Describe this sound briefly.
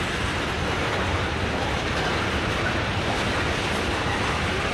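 Freight cars of a passing Norfolk Southern train rolling by on the rails: a steady rumble of steel wheels on track.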